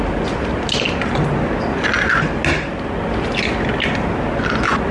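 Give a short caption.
A series of short, sharp knocks and cracks from an egg being tapped and cracked against a stone countertop and a stainless steel mixing bowl.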